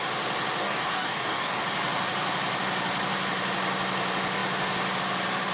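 Aircraft carrier's below-deck machinery running: a steady, unchanging drone with a constant hum.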